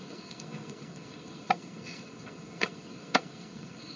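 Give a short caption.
Red fox eating wet food from a plastic bowl: faint chewing, with a handful of sharp clicks scattered through it.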